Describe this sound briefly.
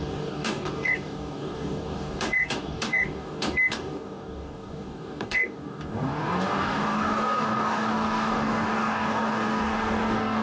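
Panasonic Bistro microwave oven: control-panel beeps as it is set.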